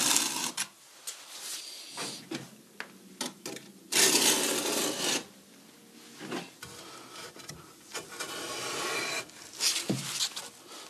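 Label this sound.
glue applicator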